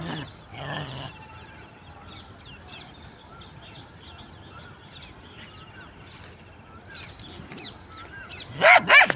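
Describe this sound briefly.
A dog barking sharply at a small animal it has cornered on the ground, about a dozen barks mostly in quick pairs.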